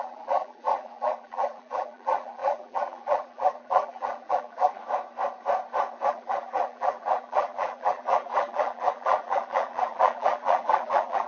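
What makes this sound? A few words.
model locomotive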